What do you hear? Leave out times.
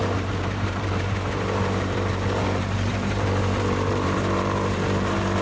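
Lightweight concrete wall panel extruder running steadily as it extrudes a panel: a steady engine drone over the machine's mechanical rattle.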